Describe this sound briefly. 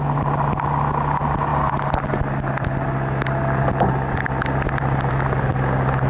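Subaru Sambar kei truck's 660 cc four-cylinder engine idling steadily, with a few light clicks and knocks over it.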